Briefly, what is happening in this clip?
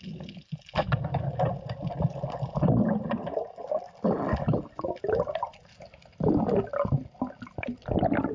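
Underwater sound from a freediving spearfisher's camera.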